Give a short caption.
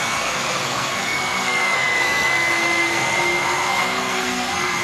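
Handheld rotary polisher with a buffing wheel working polished aluminum.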